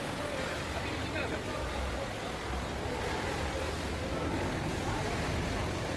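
Motorboat engine running with a steady low rumble, with faint voices in the background.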